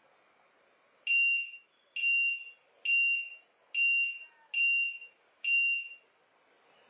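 Lost-model finder's piezo buzzer sounding its alarm: six loud, high-pitched beeps a little under a second apart, starting about a second in, over a faint hiss.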